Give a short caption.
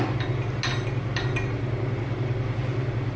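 Metallic clinks and knocks as a springer front fork is handled and fitted to a motorcycle frame's steering neck.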